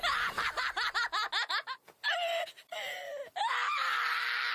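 Laughing and shrieking voices in quick bursts, then from about three and a half seconds in a steady rush of water poured from a bucket over a man, with a held cry over it.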